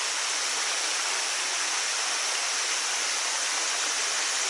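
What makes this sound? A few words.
stream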